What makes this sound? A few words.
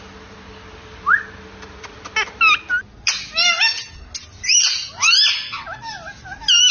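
parakeet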